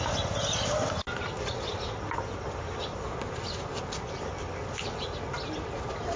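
An insect buzzing steadily over outdoor background rumble, with two sharp clicks, the first about two seconds in and the louder, the second about four and a half seconds in.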